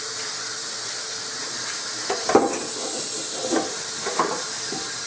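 Kitchen tap running into a sink as a steady hiss of water. A few knocks come about two seconds in and again near the end as dishes are handled in the sink.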